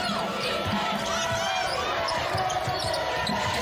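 A basketball being dribbled on a hardwood court: repeated bounces at an uneven pace, with voices in the background.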